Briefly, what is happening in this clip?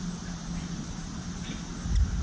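Outdoor ambience.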